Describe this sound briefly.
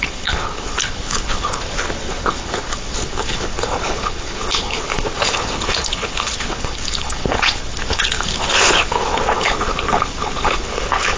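A person chewing and biting food, with frequent sharp crunches and clicks, while eating rice and curry by hand.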